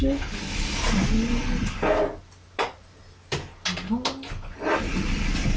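Rustling and handling noise of someone moving about and picking up objects, with several sharp clicks and knocks in the middle and a few brief murmured vocal sounds.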